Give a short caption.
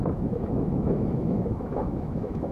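Wind buffeting the microphone: a steady low rumble.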